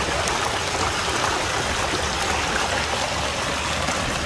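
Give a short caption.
Rain-swollen muddy runoff stream rushing and splashing over rocks in small cascades, a steady flow of water.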